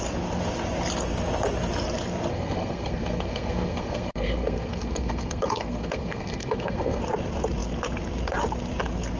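Metal utensil stirring simmering coconut-milk sauce in a saucepan, with a low steady hum. In the second half it clinks sharply against the pan about ten times in an irregular run.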